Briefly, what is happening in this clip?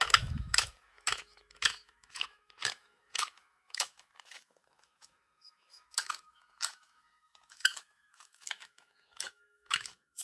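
Hand pepper grinder crushing black peppercorns.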